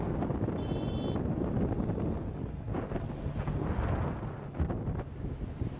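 Wind rushing over a helmet camera's microphone on a moving motorcycle, with the bike's engine running steadily underneath.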